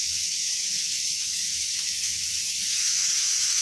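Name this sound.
frying food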